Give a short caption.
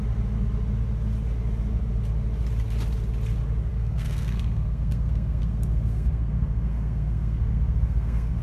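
A Class 465 electric multiple unit running, heard from inside the carriage: a steady low rumble from wheels and track.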